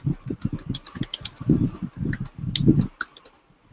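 Typing on a computer keyboard: a quick, irregular run of key clicks that stops shortly before the end.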